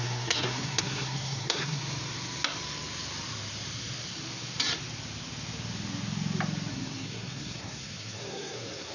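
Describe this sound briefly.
Young jackfruit sautéing with pork, onion, ginger and tomato in a hot pan: steady sizzling, with a spatula scraping and knocking against the pan as it is stirred.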